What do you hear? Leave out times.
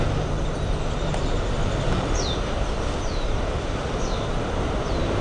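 Kilauea fissure lava fountain erupting.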